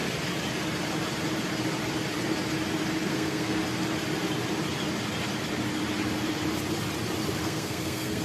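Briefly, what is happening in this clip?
Steady ambient background noise of a busy shopping area: a constant hum and hiss with a faint low drone.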